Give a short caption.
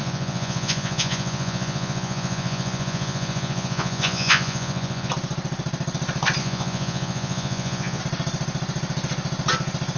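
Small air-cooled engine of an old garden tractor running steadily at idle just after a cold start.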